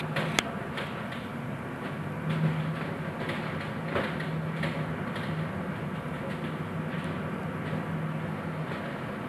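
Steady rumble and hum aboard a container ship running through heavy monsoon seas, with scattered sharp clicks and rattles, the strongest about half a second in and near two and a half seconds in.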